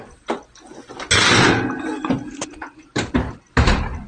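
A sharp click, then about a second in a loud clatter lasting about a second and trailing off, followed by a few short knocks near the end, like a door or other household object being handled.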